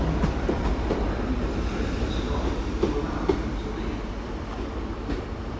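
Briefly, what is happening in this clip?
GWR Class 150 Sprinter two-car diesel multiple unit arriving along the platform.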